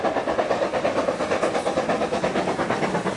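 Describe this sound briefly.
A steam tank locomotive hauling a train of coaches approaches and runs past.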